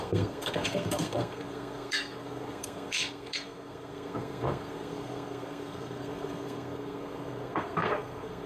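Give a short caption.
Utensils clinking and scraping in a pan of stir-fried rice cakes and vegetables, with scattered knocks.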